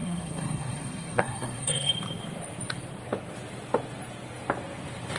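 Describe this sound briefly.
Wooden rolling pin knocking against a floured stone slab while samosa dough sheets are rolled out.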